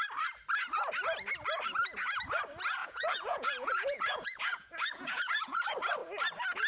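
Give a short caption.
A pack of dogs barking and yapping without a break, many short overlapping barks at once, as they hold a cornered lizard at bay.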